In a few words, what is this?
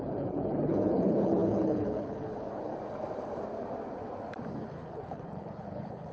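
vehicle engine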